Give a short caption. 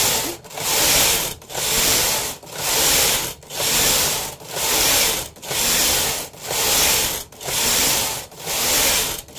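Domestic punch-card knitting machine carriage pushed back and forth across the metal needle bed, knitting a two-colour pattern.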